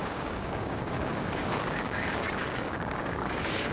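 Rough winter surf breaking and foaming over shoreline rocks in a steady wash, with strong wind buffeting the microphone.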